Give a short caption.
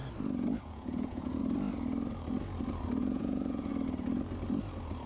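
Husqvarna TE300 single-cylinder two-stroke enduro engine heard on board while riding, its revs rising and falling with the throttle, with frequent short knocks and rattles from the bike over the rough trail.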